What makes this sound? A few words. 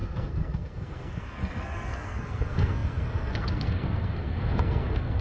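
water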